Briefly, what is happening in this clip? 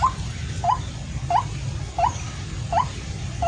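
White-breasted waterhen calling.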